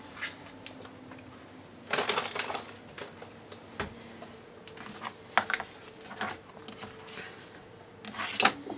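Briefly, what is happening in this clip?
Scattered light taps, scuffs and rustles of leather pieces and a metal craft knife being handled and set down on a cutting mat.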